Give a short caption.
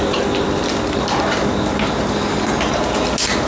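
Cane Corso gnawing a giant knotted milk chew bone.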